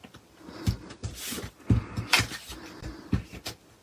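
Paper-crafting handling noises: cardstock and patterned paper being moved and pressed on the table, and a tape runner drawn along the patterned paper strip, giving a few short knocks and scrapes.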